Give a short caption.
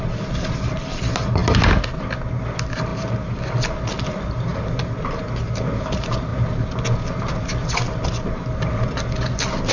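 Blue painter's tape being peeled off cut pieces, in scattered short crackles and rips.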